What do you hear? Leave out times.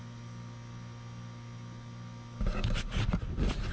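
A WaterFurnace geothermal heat pump running with a steady hum and a faint regular throb, its compressor working while it is being charged with R-427A refrigerant.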